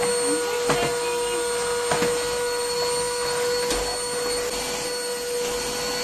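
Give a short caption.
Canister vacuum cleaner running steadily, its motor giving a constant whine over a rushing hiss of suction. The floor head is being pushed over a shag rug, with a few brief knocks and scrapes now and then.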